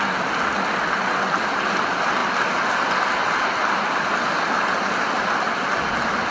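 Audience applauding steadily in an ice rink at the end of a figure skating program.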